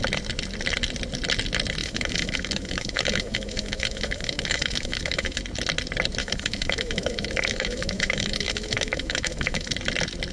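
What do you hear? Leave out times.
Steady underwater crackling: a dense, unbroken patter of fine clicks, picked up by a camera submerged in its waterproof case, with a few sharper ticks here and there.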